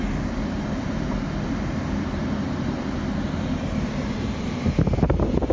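Car driving, heard from inside the cabin: a steady rumble of engine and road noise that grows louder and more uneven about four and a half seconds in.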